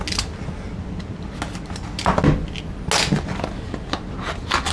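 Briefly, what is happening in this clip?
Cardboard SSD retail box being opened by hand: a seal cut at its edge and the inner box slid out of its sleeve, a string of short scrapes, taps and rustles.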